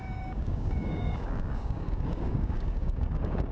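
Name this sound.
variometer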